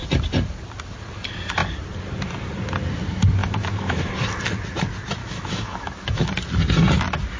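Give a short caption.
Razor blade scraping blowtorch-heated window tint off the inside of a car's rear glass, with the tint peeling away.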